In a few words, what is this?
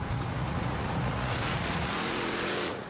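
race car engine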